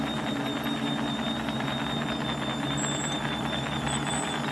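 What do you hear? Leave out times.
Industrial twin-shaft shredder running with a steady hum and a high steady whine.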